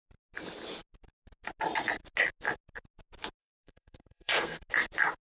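Close-up crunching of dry baked clay (multani mitti) being bitten and chewed: a string of sharp, crisp crunches in clusters with short pauses between them.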